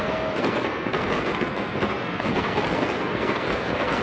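Many fireworks and firecrackers going off at once in a dense, unbroken crackle of bangs and pops, with a short whistle near the start.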